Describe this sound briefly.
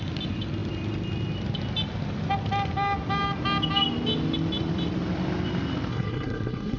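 Many motorcycles riding slowly past in a steady stream, their engines running continuously with some pitch changes as bikes go by. Horns beep in short clusters several times throughout.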